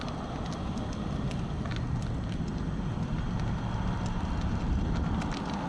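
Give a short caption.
Diesel engine of a loaded Kenworth tri-drive logging truck running as the truck moves slowly.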